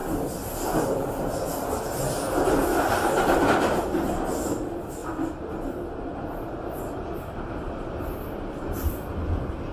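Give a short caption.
London Underground Northern Line train (1995 Tube Stock) running through a tunnel, heard from inside the carriage.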